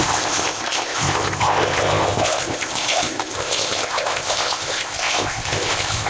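Water splashing and running off a large stingray as it is turned over by hand in shallow water, over a steady rushing noise.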